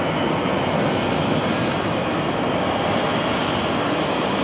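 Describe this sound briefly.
Ilyushin Il-76TD-90VD cargo jet's four PS-90A turbofans at takeoff power as the aircraft lifts off: a steady, dense jet noise growing slowly louder.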